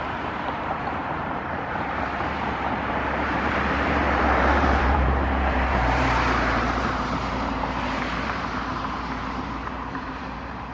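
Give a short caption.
Distant, steady rumble and hiss of the Antonov An-124's four Progress D-18T turbofan engines at taxi power.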